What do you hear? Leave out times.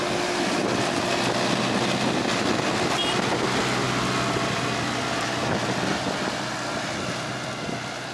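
Deutz-Fahr Agrofarm 115 tractor's diesel engine running steadily under load while pulling a plough.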